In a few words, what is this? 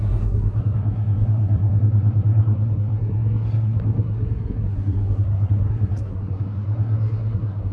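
boat engine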